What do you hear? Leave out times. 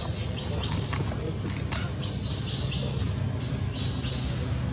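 Birds chirping repeatedly in short high calls, over a steady low rumble.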